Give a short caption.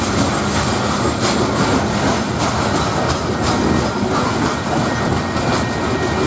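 Covered hopper cars of a long freight grain train rolling past close by: a steady rumble of steel wheels on the rails, with clatter over the rail joints.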